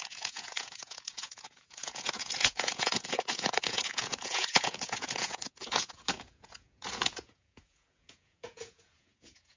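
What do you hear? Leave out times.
A 2023 AFL Footy Stars foil card pack being torn open and crinkled by hand: two long spells of loud crackling tearing.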